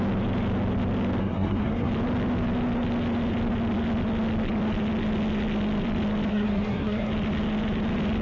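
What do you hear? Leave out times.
1985 Suzuki GS 700 ES's inline-four engine running at a steady cruise, its pitch drifting only slightly up and down, under a loud, steady rush of wind and road noise.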